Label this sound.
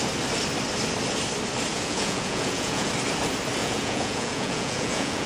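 freight train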